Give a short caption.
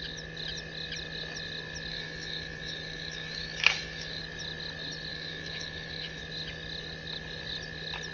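Night chorus of frogs and insects: a rapid, regularly pulsing high trill over a steady high tone that carries on throughout.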